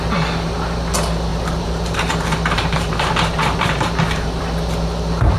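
A run of quick light clicks and taps as spice bottles are handled on a kitchen counter, then one sharp knock near the end.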